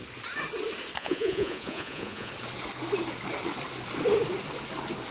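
Children splashing and swimming in a swimming pool: continuous splashing and sloshing water.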